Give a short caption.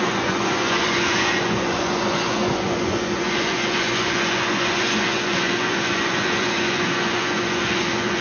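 Steel shot blasting from a blast-cabinet nozzle onto a waffle iron plate, stripping its old Teflon coating: a steady, unbroken hiss of compressed air and shot, with a steady hum underneath.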